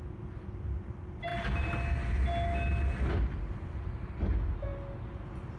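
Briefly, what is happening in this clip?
Osaka Monorail 3000 series train running with a steady low hum.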